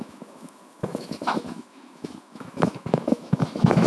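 Scattered knocks and taps on a hard surface, in an irregular footstep-like pattern, picked up by a stage microphone, growing denser near the end with a louder thump.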